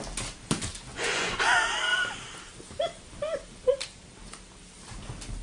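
A long-haired cat chasing its tail on a sofa, with scattered soft thumps and scuffles of paws on the cushion. About three seconds in come three short voice-like calls.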